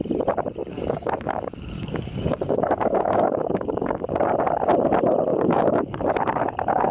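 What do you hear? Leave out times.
Wind buffeting the camera microphone, with rustling footsteps through dry field grass.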